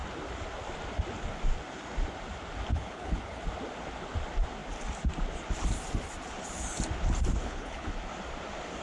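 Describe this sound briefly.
Shallow stream riffle flowing steadily over stones.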